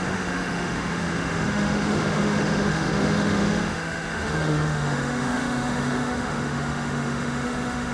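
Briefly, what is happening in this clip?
RC Logger Xtreme quadcopter's motors and 138 mm propellers buzzing steadily in flight. Several props are cracked and the rear left motor is tilted out of line. The pitch shifts with throttle.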